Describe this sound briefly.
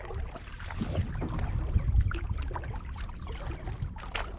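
Kayak paddle strokes: the blade dipping and pulling through lake water, with irregular splashes and dripping. A low rumble of wind buffets the microphone.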